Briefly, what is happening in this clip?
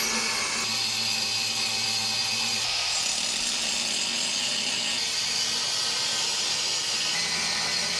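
Angle grinder with a cut-off disc spinning up and cutting 3/16-inch steel plate.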